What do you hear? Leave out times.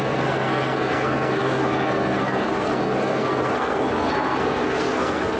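An aircraft flying over.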